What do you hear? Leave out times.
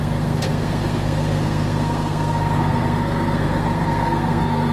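Komatsu D85EX-15 bulldozer's diesel engine running steadily, heard from the cab.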